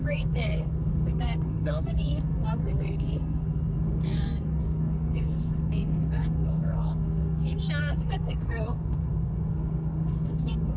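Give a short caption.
Loud, steady road and engine drone inside a 2017 Nissan 370Z's cabin at highway speed, with a constant low hum from its V6 and drivetrain; a woman talks over it throughout.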